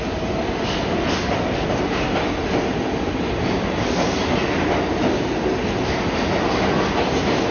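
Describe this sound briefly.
Kawasaki R62 subway train pulling out of an underground station, its cars running past close by with a steady loud rumble of wheels on rail.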